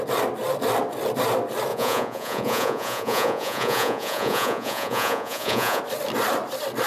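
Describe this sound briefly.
Cross-cut handsaw sawing across a softwood board.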